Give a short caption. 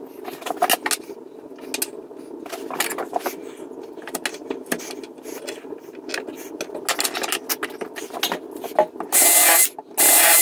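Scattered clicks and knocks of wood and metal corner brackets being handled and fitted.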